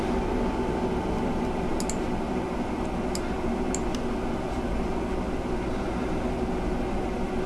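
A few faint computer mouse clicks, two close together and then three more spread over the next two seconds, over a steady low room hum.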